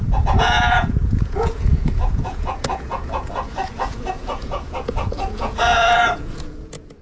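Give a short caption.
Chickens calling.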